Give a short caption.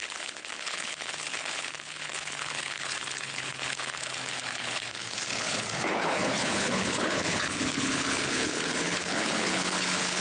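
Heavy rain and sleet hissing steadily on a wet race track while race car engines drone past, rising and falling.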